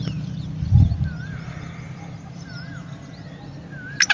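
Black francolin giving a short, loud, harsh double note about four seconds in. Behind it, faint birdsong: a wavy whistle repeated about every second and a half, and high chirps.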